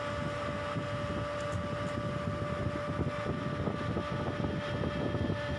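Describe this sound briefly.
Longline fishing boat's engine running steadily, a constant drone with a held tone over a broad wash of noise.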